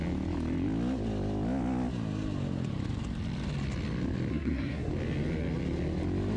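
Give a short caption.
Enduro motorcycle engine running hard, its pitch repeatedly rising and falling as it revs up and drops back through the gears.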